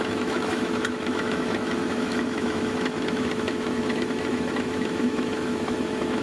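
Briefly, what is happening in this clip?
Electric blower fan set on the chimney of a 7¼-inch gauge model steam locomotive, running with a steady hum while it draws the newly lit fire through the boiler.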